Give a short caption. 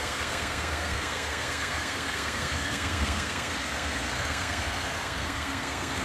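Lionel model trains, including a trolley car, running around the layout.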